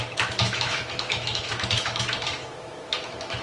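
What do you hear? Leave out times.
Typing on a computer keyboard.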